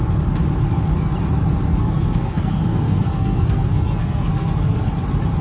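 Steady low rumble with a faint steady hum over it, a few faint clicks, and small birds chirping faintly from about three seconds in.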